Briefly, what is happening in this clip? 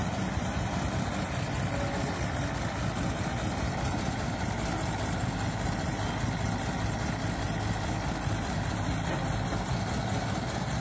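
Steady running of diesel engines: a Komatsu PC50FR mini excavator working its boom and clamshell grab, and an old homemade three-wheeled công nông farm truck's single-cylinder diesel idling while it waits to be loaded.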